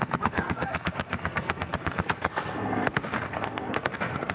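Rapid automatic gunfire from a machine gun, about ten shots a second, breaking into less regular shots after about two and a half seconds.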